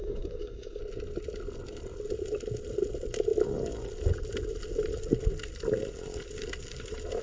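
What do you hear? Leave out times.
Underwater sound picked up by a submerged action camera: a muffled, steady water noise and hum, with scattered sharp clicks and knocks.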